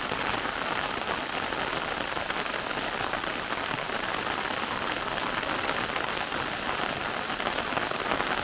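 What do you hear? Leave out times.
Heavy rain falling steadily on forest foliage, an even, unbroken hiss.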